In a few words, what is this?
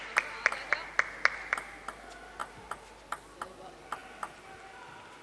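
taps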